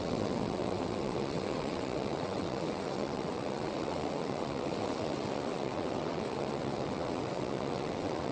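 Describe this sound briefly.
Ocean surf breaking on rocks, a steady, continuous wash of wave noise.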